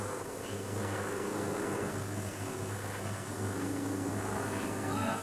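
Voices calling out across a soccer field, with a couple of quick high rising-and-falling shouts about four and a half seconds in. Under them runs a steady low hum with several overtones.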